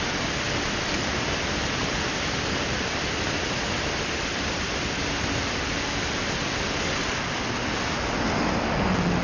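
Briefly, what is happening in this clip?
Steady wind rush on an onboard camera with the electric motor and propeller of an E-flite Timber RC plane in flight. The motor's pitch dips briefly.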